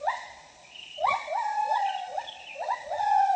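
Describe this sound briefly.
An animal calling over and over.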